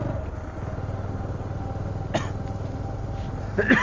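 Motorcycle engine running as the bike rides a dirt track, its note easing down just after the start. A sharp click about two and a half seconds in, and near the end a short, loud sound that wavers in pitch, louder than the engine.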